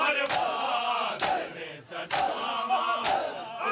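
A crowd of mourners performing matam: men striking their chests with their hands in unison, about once a second, four strikes in all. Between the strikes the massed male voices shout and chant a noha.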